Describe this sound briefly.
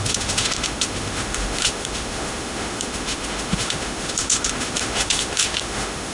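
Scattered small ticks and crinkles of a spoon and gloved fingers spreading spice paste on fish fillets over a foil-lined baking sheet.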